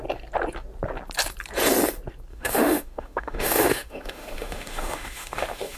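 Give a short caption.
Close-miked eating of spicy fire noodles.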